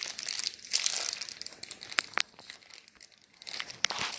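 Thin plastic wrapper crinkling as it is handled and crumpled. A few sharp clicks stand out: two close together a little past two seconds in and another about four seconds in.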